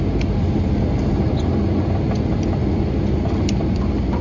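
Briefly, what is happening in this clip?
Cabin noise of an Airbus A320neo on its takeoff roll: a loud, steady rumble of engines and runway.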